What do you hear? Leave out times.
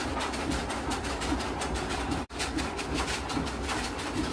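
Motor-driven dunki, a stamp mill whose pestles rise and drop into iron mortars, pounding roasted dried chillies, spices and salt into masala powder.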